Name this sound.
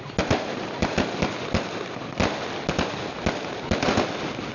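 fireworks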